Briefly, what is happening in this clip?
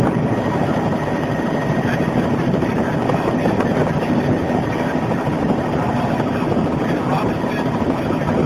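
Bell JetRanger helicopter in flight, heard from inside the cabin: a loud, steady drone of rotor and turbine engine with a faint steady whine above it.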